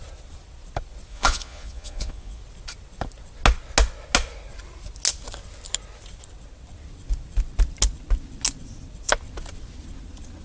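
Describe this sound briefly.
A wooden baton knocking on the spine of a knife to split small sticks of wood on a log chopping block: a string of sharp, irregular knocks.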